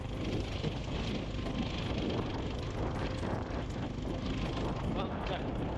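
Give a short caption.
Motorcycle running over a rough gravel track: steady low engine and road noise with frequent short rattles and knocks from the bumps.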